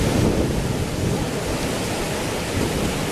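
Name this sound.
wind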